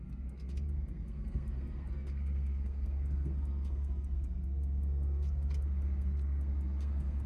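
Chevrolet Bel Air's engine running through its new stainless-steel exhaust while the car is driven on a test run after driveshaft repairs, a steady low rumble that gets louder about two seconds in as it picks up speed.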